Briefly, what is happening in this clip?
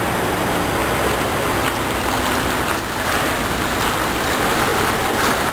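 A heavy tractor truck and its multi-axle low-loader trailer, carrying a railway passenger car, rolling slowly past at close range.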